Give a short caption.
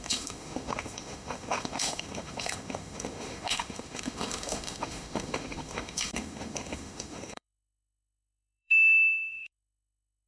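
Soft, irregular clicks and mouth smacks of a child eating and handling a bean-filled steamed bun, over a faint steady hum.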